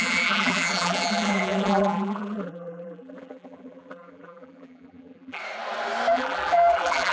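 Skoda Fabia R5 rally car's turbocharged four-cylinder engine running hard on a tarmac stage. It fades away about two and a half seconds in, then comes back in loudly and suddenly about five and a half seconds in as the car drives at speed again.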